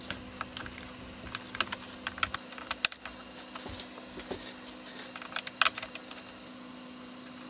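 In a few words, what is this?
screwdriver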